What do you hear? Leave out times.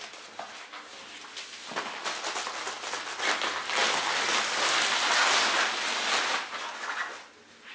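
Inflated Therm-a-Rest NeoAir XTherm air mattress rustling and crinkling as it is handled and laid down on the floor.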